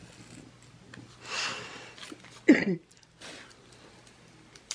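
A soft rustle about a second in, then a short throaty sound from a person's voice, falling in pitch, about two and a half seconds in, and a few light clicks near the end.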